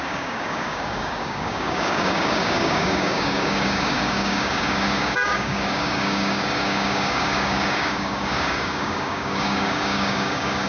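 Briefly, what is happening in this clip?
Road traffic passing.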